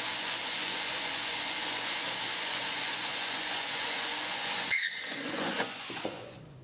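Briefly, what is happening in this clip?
DeWalt 20V cordless drill running steadily as it bores rivet holes through a snowmobile's metal bulkhead side plate.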